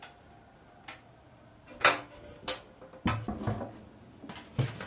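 Handling noise: a few separate sharp clicks and light knocks, the loudest about two seconds in, then several more spread over the following three seconds.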